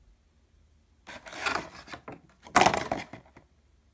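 Two short rubbing, scraping sounds about a second apart, the second louder: a hand handling a vinyl figure on a wooden tabletop.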